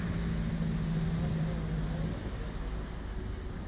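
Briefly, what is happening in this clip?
Speedboat running fast across a lake: a steady engine drone under water rushing and splashing past the hull and wind buffeting the microphone.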